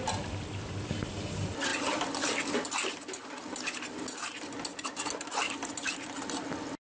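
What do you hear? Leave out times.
Metal slotted spoon scraping and clinking against an aluminium cooking pot while stirring chicken in spiced oil, in quick irregular clicks.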